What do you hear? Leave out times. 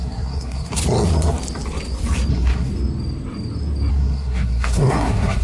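A Cane Corso and a bulldog playing close together.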